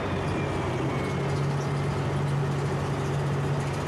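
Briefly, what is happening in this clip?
Semi truck's turbocharged diesel engine under full load in a truck pull.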